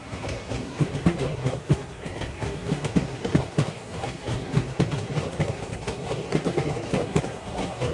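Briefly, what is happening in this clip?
Express train of ICF passenger coaches running past at close range, a dense clickety-clack of steel wheels over the rail joints.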